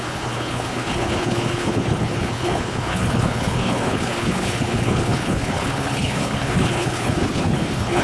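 Tractor engine running steadily, growing slightly louder about a second in, while the front loader holds a suspended load.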